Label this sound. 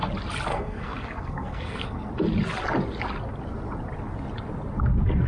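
water splash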